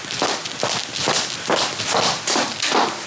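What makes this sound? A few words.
footsteps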